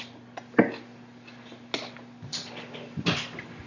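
A person chewing a large mouthful of salad: a few scattered soft crunches and mouth smacks over a faint steady hum.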